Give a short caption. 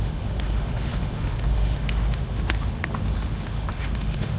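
A group of cats eating cooked rice from a metal tray: scattered small clicks and smacks of chewing and lapping, irregular and overlapping.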